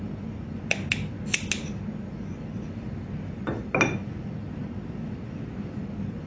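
Sharp metallic clicks of a small measuring spoon tapping a stainless mesh sieve, two quick pairs of them, then two more clinks with a short ring about three and a half seconds in, over a low steady hum.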